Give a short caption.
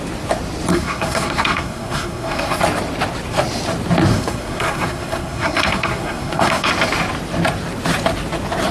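Hands working black textile adhesive tape over the picture wire on a wooden canvas stretcher frame: irregular crackles, rustles and light taps.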